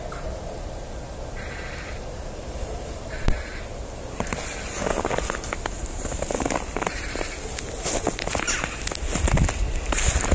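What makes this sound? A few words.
footsteps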